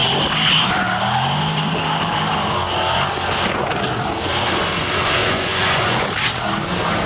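Drift cars sliding in tandem: the engine under the camera revs up and down under hard throttle while the tyres squeal and skid. A high tyre squeal is loudest near the start.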